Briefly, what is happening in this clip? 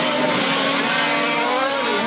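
Several glow-fuel nitro RC car engines running around the track together, their high-pitched whines rising and falling and overlapping as the cars accelerate and brake.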